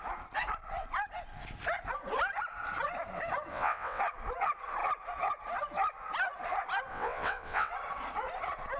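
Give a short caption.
Several small dogs barking and yipping without pause, many barks overlapping into a steady din.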